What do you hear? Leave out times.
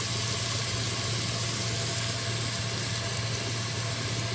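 Chopped onions sizzling in hot oil and melted ghee in a pot, a steady hiss over a steady motor-like hum.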